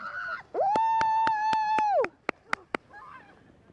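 A bather running out of icy sea water gives a brief squeal, then a loud scream held on one pitch for about a second and a half. A quick series of sharp clicks, about four a second, runs over the scream and goes on briefly after it.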